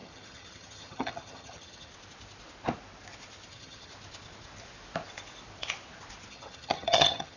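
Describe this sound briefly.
Bristle paint brush scrubbing small metal model-truck parts in a tub of soapy water: irregular scratchy strokes, with the odd knock or clink of the parts being handled.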